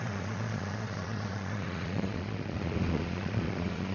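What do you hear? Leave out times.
Sonalika tractor's diesel engine running steadily as the tractor drives along, its low drone shifting pitch slightly now and then.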